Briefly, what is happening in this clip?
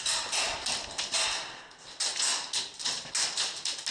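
Airsoft guns firing.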